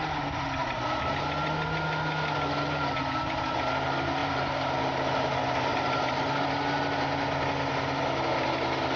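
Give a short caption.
John Deere 8260R tractor's six-cylinder diesel engine running steadily under load while pulling a disc harrow through the field.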